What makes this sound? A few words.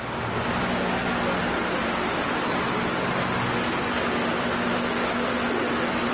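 steamer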